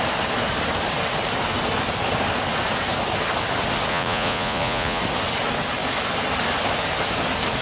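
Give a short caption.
A rooftop water tower being drained. Water gushes from an open pipe onto the gravel roof in a steady, unbroken rush of splashing.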